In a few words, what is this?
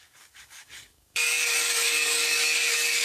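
power tool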